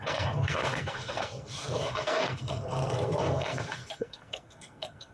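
Rustling and knocking from the camera being moved. From about three and a half seconds in, a mechanical cuckoo clock movement ticks quickly and evenly, about three ticks a second.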